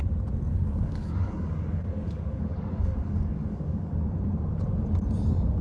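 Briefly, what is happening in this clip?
Car cabin noise while driving.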